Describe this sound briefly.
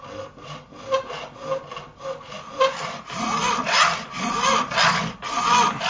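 Small hacksaw cutting into a brass key blank, cutting the key's bit.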